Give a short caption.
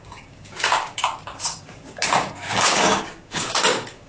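Footsteps scuffing and crunching on a gritty, debris-strewn floor, coming in irregular bursts.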